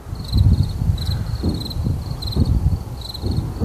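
Crickets chirping steadily, a few short chirps a second, with the low, rumbling booms of distant aerial fireworks swelling up underneath about four times.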